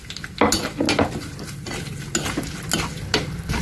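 Coconut slices, curry leaves and fennel seeds frying in coconut oil in a clay pot, sizzling softly while a steel spoon stirs them. The spoon knocks and scrapes against the pot about seven times, loudest about half a second and a second in.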